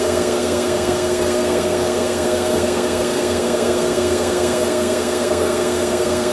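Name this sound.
welding arc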